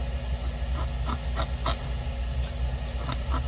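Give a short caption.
Felting needle in a wooden handle jabbing repeatedly into a tiny ball of wool, making irregular soft clicks and scratches, over a steady low hum.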